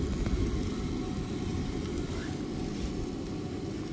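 Sausage links sizzling in a skillet on a gas camp stove, a steady hiss over a low even rush.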